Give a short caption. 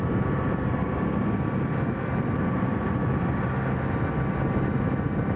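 Snowmobile engine running steadily at cruising speed, heard from on board as the machine travels along a packed snow trail.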